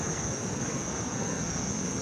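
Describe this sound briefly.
Steady background hiss with a constant high-pitched insect drone, broken by a few faint clicks.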